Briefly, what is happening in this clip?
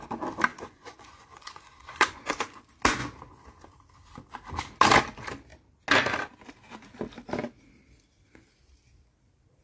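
A Hot Wheels blister-card package torn open by hand: the cardboard backing card tearing and the clear plastic bubble crackling and snapping as it is pulled free.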